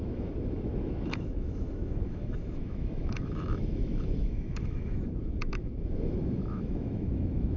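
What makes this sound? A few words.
wind noise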